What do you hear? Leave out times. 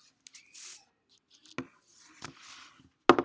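A few sharp knocks and clicks.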